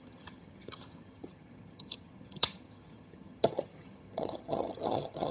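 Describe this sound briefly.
A few sharp plastic clicks as LEGO wheels are pressed onto a small LEGO vehicle.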